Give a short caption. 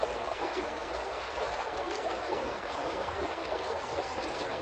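Shallow river water flowing steadily over rocks and gravel.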